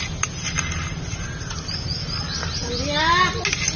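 A steel spoon clinking a few times against a steel bowl and plate while syrupy gulab jamun are served out, the loudest click near the end, over a faint steady high whine and light chirping in the background.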